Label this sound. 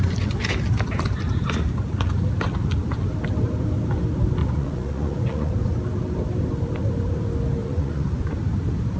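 ambience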